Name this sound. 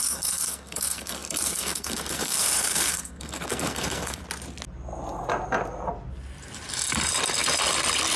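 pasta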